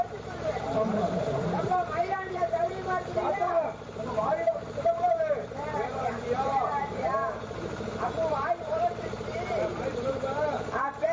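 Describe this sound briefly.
A man's voice talking loudly and continuously through a stage microphone and loudspeakers, with a steady hum underneath.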